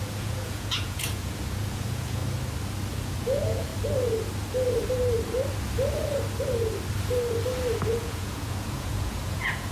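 A dove cooing: a phrase of several soft, low hoots starting about three seconds in, over a steady low hum. A small bird gives a brief high chirp about half a second in.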